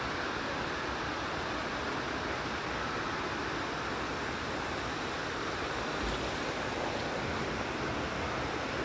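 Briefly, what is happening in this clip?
Steady rushing of falling water as an artificial rock waterfall and a water slide's flow pour into a pool.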